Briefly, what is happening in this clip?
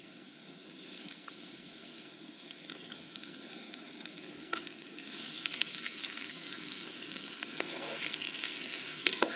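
Breakfast hash of meat and vegetables frying in a skillet on a camp stove, a steady sizzle with a metal spatula scraping and stirring.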